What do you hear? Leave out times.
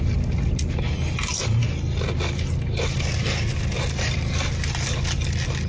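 A person eating a sub sandwich: bites and chewing.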